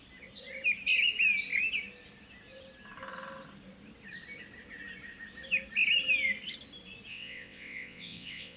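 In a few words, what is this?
songbird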